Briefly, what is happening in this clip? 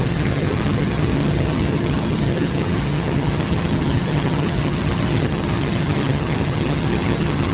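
Steady rushing of a small mountain stream cascading over rocks in a low waterfall close by.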